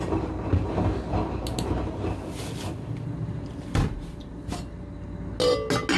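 A washing machine running with a low rumble and light clicks, then a single knock about three and a half seconds in, and near the end about three quick clanks of a metal cooking pot that ring briefly.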